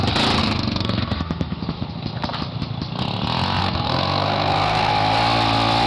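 Off-road motorcycle engine running under load: its note drops and turns uneven for a few seconds, then revs back up and holds a higher, steady note from about three and a half seconds in.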